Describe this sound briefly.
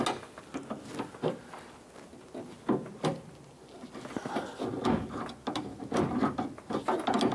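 Irregular light clicks and short metallic rattles as a door handle release rod and its plastic clip are worked with a pick and pulled free inside a Honda Civic's front door shell.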